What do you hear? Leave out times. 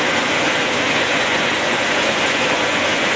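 Oxygen generator plant's machinery, its air compressor among it, running with a loud, steady mechanical noise.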